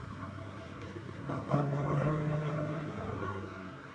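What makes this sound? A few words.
backhoe loader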